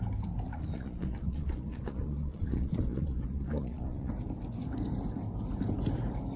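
A kelpie licking ice cream off a spoon: faint wet licks and small mouth clicks.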